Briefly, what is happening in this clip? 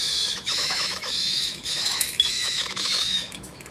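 Yellow-crowned Amazon parrot chicks begging for food, giving rapid pulsing calls in repeated bouts.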